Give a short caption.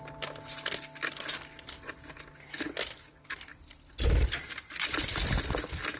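Budgies' feet pattering and scratching on a newspaper-lined cage floor, with paper crinkling.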